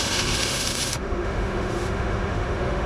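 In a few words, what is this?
welding arc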